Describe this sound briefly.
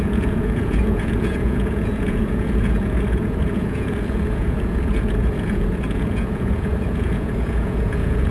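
Steady low rumble of tyre and wind noise from a bicycle rolling along a city street, picked up by a camera mounted on the bike.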